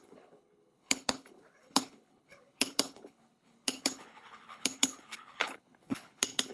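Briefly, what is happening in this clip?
Steel chisel chopping by hand into weathered wood, cutting out a round recess.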